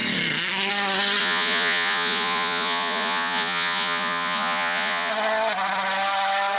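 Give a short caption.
Toyota Yaris WRC rally car's turbocharged four-cylinder engine at full throttle, accelerating away hard. The engine note drops at each upshift.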